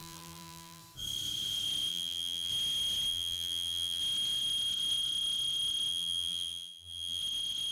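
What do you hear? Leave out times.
CNC machining: a half-inch three-flute ball nose end mill spinning at 10,000 rpm cuts with a steady pitched hum.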